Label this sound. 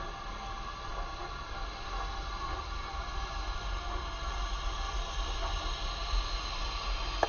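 steam locomotive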